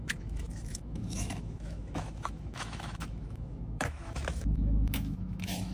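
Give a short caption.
Close-up rustling, crinkling and scraping of paper and plastic fast-food wrappers as the food is handled, with many sharp crackles.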